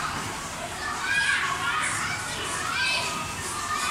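Young children's high voices chattering and calling out as they play.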